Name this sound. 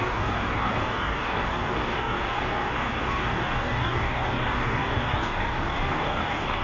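truck engine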